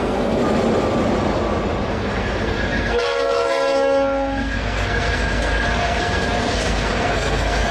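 Diesel locomotives of a Santa Fe freight train approaching with a steady low engine and rail rumble that grows louder. About two and a half seconds in, a multi-note chord horn sounds one blast of about a second and a half.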